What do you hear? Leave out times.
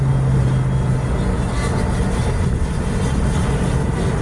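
Road and engine noise inside a moving car's cabin: a steady low hum over tyre noise, its pitch shifting slightly as the car paces along.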